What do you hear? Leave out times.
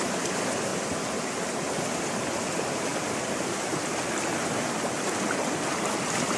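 Small stream rushing and tumbling over rocks: a loud, steady rush of flowing water.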